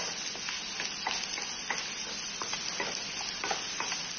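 Chopped garlic and ginger sizzling in butter in a frying pan, with a steady high hiss. A wooden spatula stirs them, scraping and knocking against the pan in short strokes about every half second.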